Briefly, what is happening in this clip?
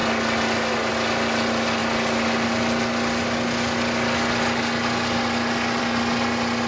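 Ford F-250 turbo diesel pickup engine held at high revs through stack exhausts during a long burnout, rear tyres spinning on the pavement.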